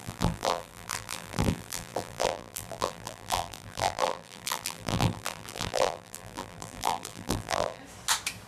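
Hand claps and plastic cups tapped and set down on a wooden floor in a cup-game rhythm, a run of sharp taps about two to three a second.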